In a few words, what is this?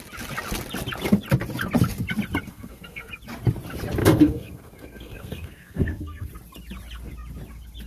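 chick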